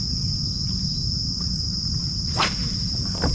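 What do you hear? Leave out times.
Steady chorus of insects, a high, even drone with no break, over a low rumble.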